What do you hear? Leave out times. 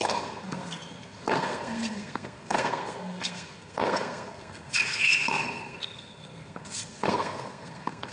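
A tennis rally on a hard court.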